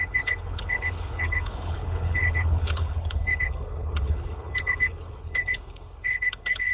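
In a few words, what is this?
car warning chime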